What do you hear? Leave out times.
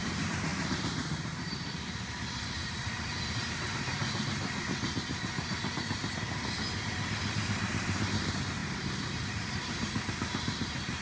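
Loaded covered hopper cars of a grain train rolling past: a steady rumble of steel wheels on the rails, with a fast, continuous clicking as the wheels run over the track.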